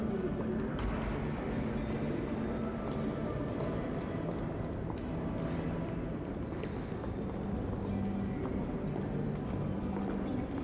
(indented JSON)
{
  "title": "Exchange Arcade, Nottingham, UK - Reverberant atmosphere inside the Exchange Arcade",
  "date": "2018-01-06 11:45:00",
  "description": "The oldest shopping mall in Nottingham built in 1929.",
  "latitude": "52.95",
  "longitude": "-1.15",
  "altitude": "50",
  "timezone": "Europe/London"
}